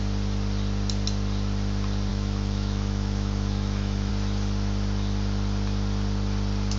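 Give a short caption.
Steady low electrical hum on the recording line.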